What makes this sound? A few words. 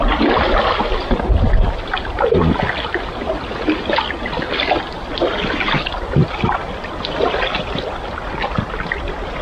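kayak paddle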